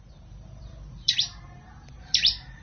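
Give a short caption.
Bar-winged prinia (ciblek) singing.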